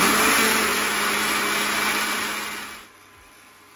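Countertop blender motor running on mango, yogurt and milk, blending them into lassi. It runs steadily, then winds down and stops about three seconds in.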